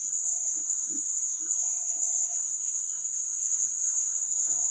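Steady high-pitched trill of crickets, unbroken, with faint soft scratches of a marker writing on a whiteboard.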